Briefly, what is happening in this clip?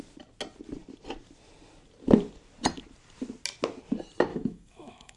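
Metal tire levers clinking and scraping against a scooter wheel's rim as the tire bead is pried over it by hand: irregular sharp metallic clicks and knocks.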